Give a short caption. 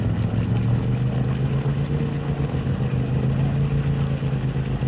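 A loud engine running steadily at a near-constant speed, with no clear revving.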